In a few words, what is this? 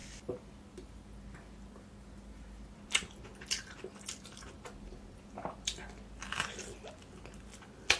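eating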